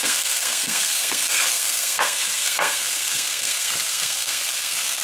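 Sliced okra and shrimp frying in a nonstick pan with a steady sizzle while a spatula stirs through them, scraping the pan; two sharper scrapes come close together near the middle.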